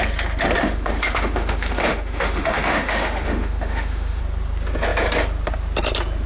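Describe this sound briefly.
Scrap metal being handled.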